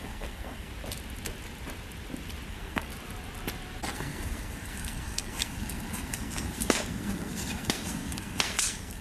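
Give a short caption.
Wood fire crackling under a large pan, with scattered sharp pops and snaps.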